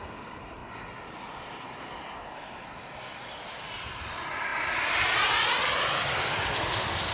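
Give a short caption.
Small gas turbine engine of an RC Lockheed T-33 model jet whining as it makes two fast passes.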